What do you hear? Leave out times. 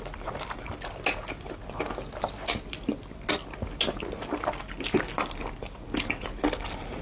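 People eating whole roast chicken: biting and chewing, with irregular sharp crunches as they bite into and tear at the meat and skin.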